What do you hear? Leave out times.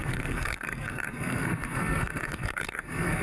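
Road bike ridden on asphalt, heard from a handlebar-mounted camera: a steady rush of wind on the microphone and tyre noise on the road.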